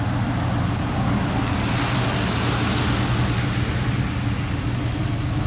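Steady low mechanical hum, with a road vehicle passing by, its tyre hiss swelling and fading between about one and a half and four seconds in.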